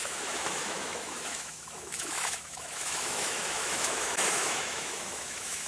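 Small Black Sea waves washing onto the shore and water splashing around legs and feet as people wade through the shallows, in a rushing sound that swells and eases.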